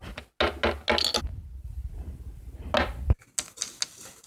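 Hard plastic Littlest Pet Shop figurines knocked and tapped on a wooden surface as they are moved by hand: scattered sharp clicks, with one louder knock about three seconds in, over a low handling rumble that cuts off suddenly.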